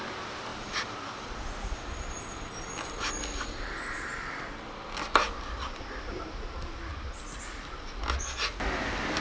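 Kitchen knife cutting through stacked raw papadums and tapping a wooden cutting board: irregular sharp clicks, the loudest about five seconds in, over a steady low rumble.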